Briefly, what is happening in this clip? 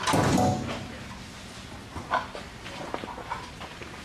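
The removable sheet-metal access panel of a test bench cabinet being taken off and handled, with metal clunks and rattles.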